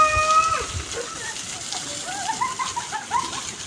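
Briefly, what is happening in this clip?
Thin waterfall pouring onto stony ground with a steady splashing hiss.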